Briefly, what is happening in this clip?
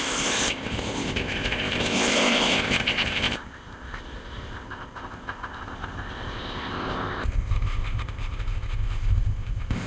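Zero XU electric motorcycle riding on pavement, heard as tyre and wind noise over a series of short shots.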